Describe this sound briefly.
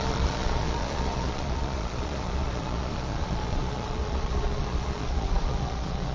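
Vehicle engine and road noise heard from inside the cabin while driving: a steady low rumble with a whine whose pitch slowly rises and falls several times as the engine speed changes.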